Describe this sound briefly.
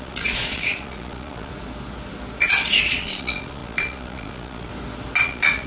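Metal tablespoon scooping sugar from a small metal cup and tipping it into a glass bowl: a few sharp clinks of metal on metal, with short scraping sounds.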